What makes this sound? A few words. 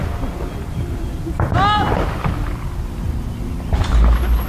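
shotgun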